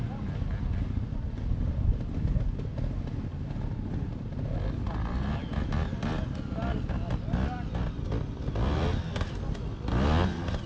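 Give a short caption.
Trials motorcycle engines running among a group of waiting riders, with indistinct talk from people nearby and a steady low rumble.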